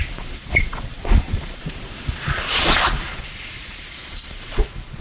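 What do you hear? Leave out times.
A sponge rubbing chalky whiting paste over a glass cooktop: scattered short squeaks and scuffs of the sponge on the glass.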